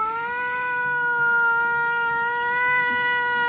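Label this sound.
cat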